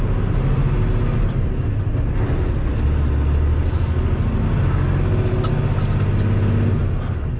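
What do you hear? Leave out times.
Heavily loaded semi-truck's diesel engine pulling away and accelerating, heard from inside the cab.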